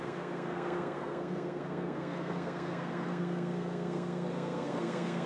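Ski boat's engine running at speed, a steady drone, with the hiss of water spray as it tows a slalom skier; it grows a little louder about halfway through as the boat passes close.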